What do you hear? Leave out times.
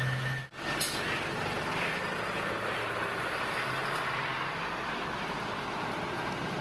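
Heavy truck diesel engine pulling away and accelerating through the gears.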